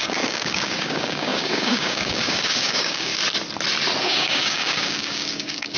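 Skis scraping and crunching on snow as a skier edges down a steep chute, with a few sharp clicks from skis or poles.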